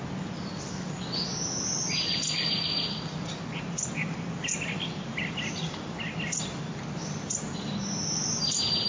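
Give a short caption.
Birds chirping and singing.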